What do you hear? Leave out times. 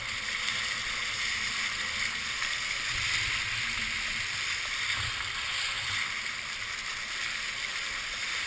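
Sea kayak on choppy water.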